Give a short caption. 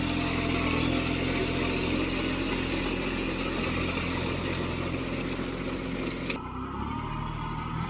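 Kubota mini tractor's diesel engine running steadily at an even speed.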